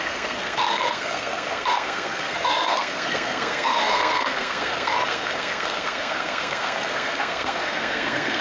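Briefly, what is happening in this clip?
Small stream flowing over a shallow gravel spawning bed, a steady rush of water.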